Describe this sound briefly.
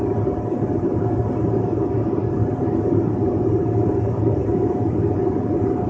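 Single-engine propeller plane's piston engine and propeller running steadily, heard from inside the cockpit.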